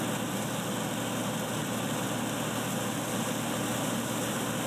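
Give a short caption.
Steady drone of a light airplane's engine and propeller heard inside the cabin, holding an even note without changes in power.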